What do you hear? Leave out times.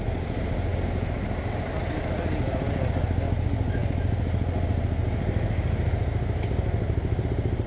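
BMW F800GS parallel-twin engine running steadily under way, under a heavy rush of wind and road noise.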